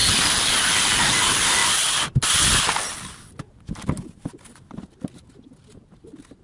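Handheld electric circular saw cutting through a plywood board: a steady hiss of blade in wood for about two and a half seconds, a short second burst, then the saw stops and only light knocks of the board being handled remain.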